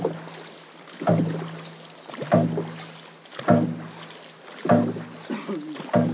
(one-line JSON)
{"title": "Clonmel Rowing Club, Co. Tipperary, Ireland - Suir Dragon Paddlers", "date": "2014-05-31 18:51:00", "description": "As part of the Sounding Lines Art Project we were privileged to be invited to go out paddling with the Suir Dragon Paddlers - CRC is a dragon boat team of breast cancer survivors their friends and families of all ages and abilities, set up in February 2013. Amazing for us to experience the team work and the beautiful sounds and the rhythms created by the paddlers.", "latitude": "52.35", "longitude": "-7.71", "altitude": "23", "timezone": "Europe/Dublin"}